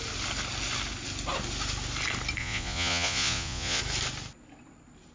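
Rustling and crackling from ginger plants and soil being handled during harvest, with scattered sharp clicks. The sound cuts off abruptly after about four and a half seconds.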